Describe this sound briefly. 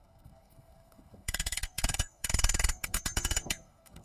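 Steel pliers gripping and twisting a rust-seized nut on an old bicycle part.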